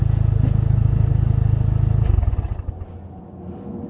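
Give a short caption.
Chevrolet Cobalt SS Turbo's turbocharged 2.0-litre four-cylinder, heard through a resonator-deleted exhaust with the stock muffler.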